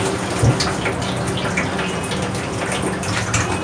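Wooden rolling pin rolling out dough on a marble rolling board: a steady run of quick, irregular light clicks and scrapes, with one dull knock about two-thirds of a second in.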